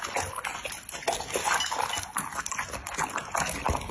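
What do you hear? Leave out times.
Samoyed dogs eating from ceramic bowls close to the microphone: steady chewing and crunching, with many irregular clicks of teeth and tongue against the bowl.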